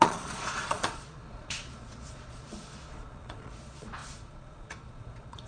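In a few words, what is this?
pouring water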